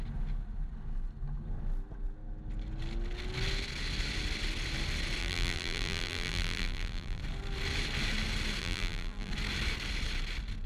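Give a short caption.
Mazda MX-5 (ND) 2.0-litre four-cylinder engine heard from the open cockpit during an autocross run: the engine revs up and eases off again and again as the car accelerates and slows between cones. A steady rushing of wind and road noise runs under it and swells for long stretches.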